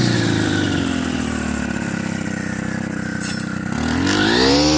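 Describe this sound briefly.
Stihl FS 131 brushcutter with a saw blade attachment running at high revs, its pitch dipping briefly several times as the blade cuts into brush.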